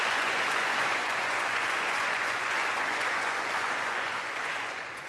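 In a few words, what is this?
audience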